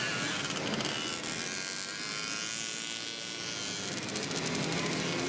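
Several racing mopeds' small engines buzzing at high revs, their pitch swelling and falling as they pass.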